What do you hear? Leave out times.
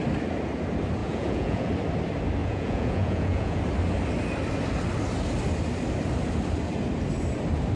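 Freight train passing close by at speed.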